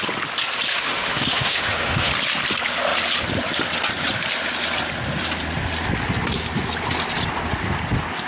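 Shallow river water running, with wind on the microphone. Many small splashes and knocks throughout come from live fish flapping in a metal bowl of water while it is handled.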